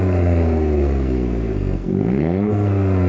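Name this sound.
car exhaust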